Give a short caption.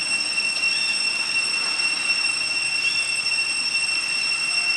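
Insects droning outdoors: a constant high-pitched whine that holds steady throughout, with a few faint short chirps over it.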